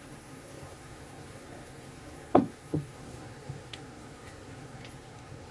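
A man drinking cider from a glass, with two short, loud sounds about two and two and a half seconds in, then a few faint clicks. Under it runs a quiet room hiss and a faint high whine that stops about halfway.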